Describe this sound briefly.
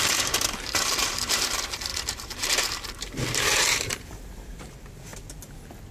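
Dry cat kibble poured from a plastic bottle into a plastic plate, the pellets rattling into the plate and spilling onto the corrugated roofing sheet.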